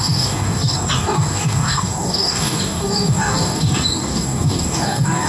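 Birds chirping and trilling, many short high calls and quick buzzy trills, over a soft low thump that repeats about every two-thirds of a second.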